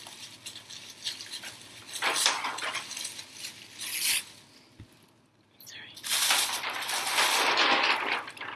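Plastic bags crinkling and rustling as a braided plastic-bag bowl is unwrapped by hand. The sound comes in irregular bursts, with a longer, louder stretch in the last few seconds.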